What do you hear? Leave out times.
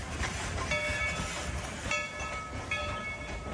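Dollywood Express steam train passing close by: a steady low rumble from the locomotive and cars.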